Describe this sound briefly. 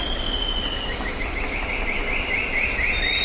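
Birdsong over a steady high insect chirring.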